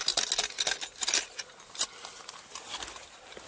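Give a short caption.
Ice climbing gear on the ice: repeated bursts of crackling and scraping as ice tools and crampons chip at the ice, with a few sharp knocks.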